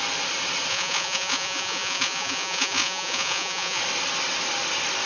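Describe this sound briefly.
Band sawmill blade cutting lengthwise through a rotten, worm-holed teak log: a steady rasping hiss of the blade in the wood.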